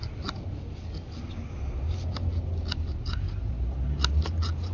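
Junior hacksaw cutting through the plastic of a car's front grille in short scraping strokes. There are two strokes at first, then after about two seconds a quicker steady run, over a low rumble.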